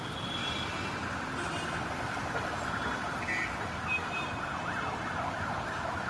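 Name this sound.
siren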